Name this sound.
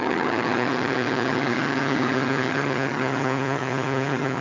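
lawnmower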